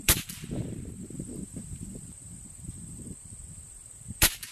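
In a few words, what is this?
rifle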